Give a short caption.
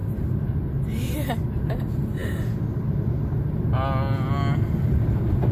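Steady low road and engine rumble heard from inside a moving car's cabin.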